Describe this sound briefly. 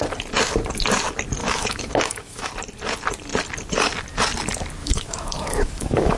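Close-miked eating of jajangmyeon's black bean sauce with chunks of onion and meat: wet, sticky chewing and mouth smacking with crunchy bites, in a continuous stream with a few short pauses.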